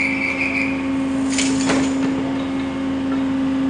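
Steady machinery hum in an aircraft carrier's hangar bay. A high, held tone sounds for about the first second, and a short hiss with a knock comes about two seconds in.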